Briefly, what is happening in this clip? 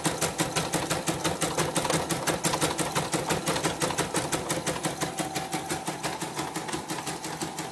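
CNY computerized embroidery machine stitching out a test design at speed, a rapid steady rattle of needle strokes.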